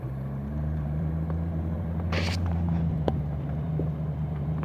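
Outboard motor of a small motorboat running out on the water, a steady low drone that picks up slightly in pitch and level in the first second, then holds even.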